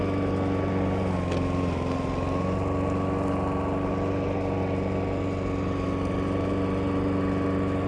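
Hyundai petrol lawn mower running steadily at one pitch, pushed over loose cut grass and vacuuming it up into the grass catcher.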